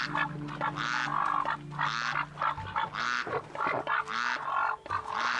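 White domestic geese honking: six harsh calls in a row, about one a second.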